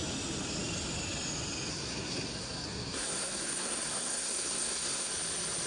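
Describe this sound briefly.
Turbine whine and rushing engine noise from a military C-130 Hercules transport aircraft.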